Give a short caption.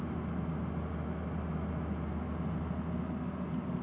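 Tata Hitachi crawler excavator's diesel engine running steadily while the machine digs, with a faint higher whine that comes and goes.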